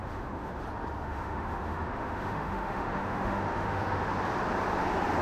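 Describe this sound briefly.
A vehicle passing close by.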